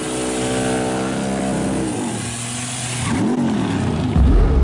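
Buick Grand National doing a burnout: the engine is held at high revs with a loud hiss over it for about three seconds, then the revs rise and fall, and a deep low rumble comes in about four seconds in.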